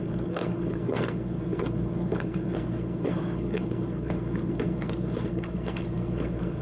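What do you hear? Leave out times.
Tortilla chips topped with corn cheese being bitten and chewed close to the microphone.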